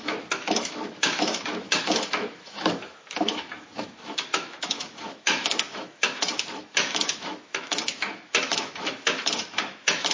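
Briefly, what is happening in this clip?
Ratchet wrench clicking in quick, repeated strokes as it tightens the upper control arm bolts, which are being torqued to about 130 foot-pounds.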